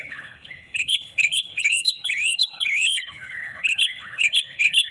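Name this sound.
magpie-robin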